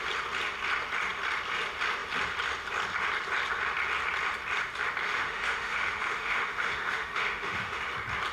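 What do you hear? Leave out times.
Audience applauding.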